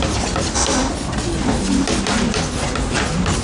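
Chalk tapping and scratching on a chalkboard as characters are written: a string of faint, irregular ticks.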